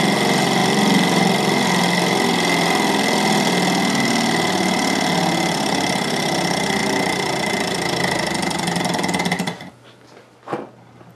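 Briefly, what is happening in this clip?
Small twin-cylinder Stirling engine running at speed, its linkages making a fast, steady mechanical rattle while it drives a small generator lighting an LED bulb.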